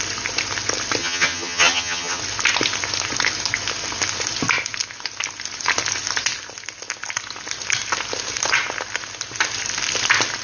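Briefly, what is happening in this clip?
Fried eggs sizzling in hot oil in a frying pan: a steady hiss with frequent, irregular crackles and pops.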